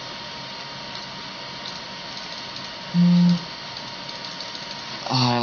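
Steady faint background hiss of a home recording, with a short hummed "mm" from a man about two and a half seconds in; his speech starts near the end.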